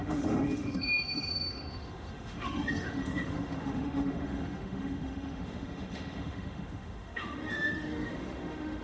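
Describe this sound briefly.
Sorefame stainless-steel passenger coaches rolling slowly over yard tracks.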